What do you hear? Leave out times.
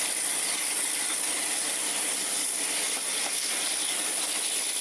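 A Class 52 'Western' diesel-hydraulic locomotive hauling a passenger train, heard from an open coach window with steady wheel noise and air rush.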